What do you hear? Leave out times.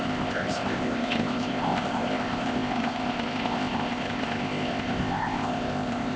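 A steady engine hum, like a vehicle idling, under indistinct talk of people nearby.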